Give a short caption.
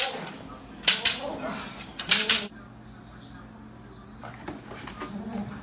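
Belgian Malinois vocalizing in excitement while it jumps and grips on a helper in a bite suit.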